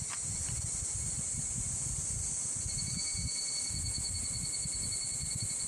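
Steady high chirring of insects, with a thin, rapidly pulsing trill that grows stronger near the end, over an uneven low rumble.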